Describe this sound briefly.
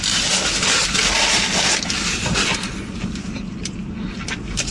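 Foil wrapper crinkling in swells while a burrito is eaten.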